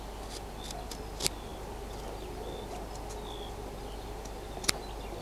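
Grafting knife slicing a long oblique cut along a woody scion, heard as a few light clicks and scrapes, the sharpest a little before the end. Faint bird chirps in the background.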